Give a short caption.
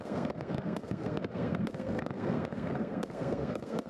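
A 49-shot 'Breakout' garden firework cake firing shot after shot with no break: a dense, loud run of sharp bangs, with the crackle of silver glitter and dragon-egg effects.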